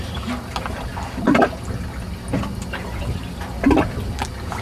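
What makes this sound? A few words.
water lapping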